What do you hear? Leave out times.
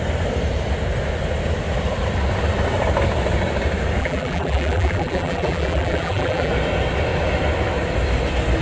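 CSX freight train rolling past at close range: a steady, loud low rumble with the noise of wheels on rails, continuing unbroken.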